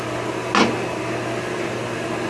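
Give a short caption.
A steady low hum.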